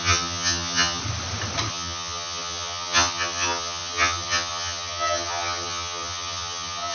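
A metal ladle stirs thick mutton gravy in an open pressure cooker, scraping and knocking against the pot in a string of sharp clinks, over a steady hiss of sizzling on the gas flame.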